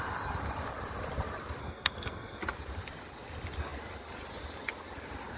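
Wind buffeting a phone's microphone while riding a bicycle slowly up a paved road, an uneven low rumble, with a few faint clicks about one and a half to two and a half seconds in and once more near the end.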